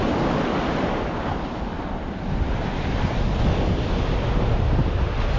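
Surf washing onto a beach, with wind buffeting the microphone: a steady rushing noise that eases a little about one and a half seconds in and then builds again.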